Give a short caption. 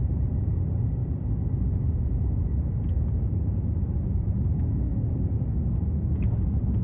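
Airbus A350-900's Rolls-Royce Trent XWB engines at takeoff power, heard from inside the cabin during the takeoff roll: a loud, steady, deep rumble of engines and wheels on the runway as the jet accelerates.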